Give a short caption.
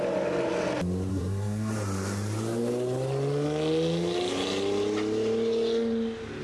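A Ford Mustang and other sports cars accelerating hard one after another. Each engine climbs in pitch through the gears and drops at every upshift.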